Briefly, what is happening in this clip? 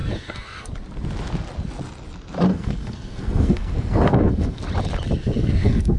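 Wind buffeting the microphone as a low, uneven rumble, with scattered rustles and knocks from fishing gear and a landing net being handled in a kayak.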